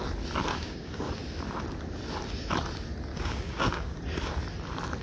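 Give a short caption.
Footsteps on packed snow.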